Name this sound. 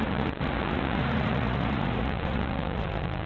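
quadcopter motors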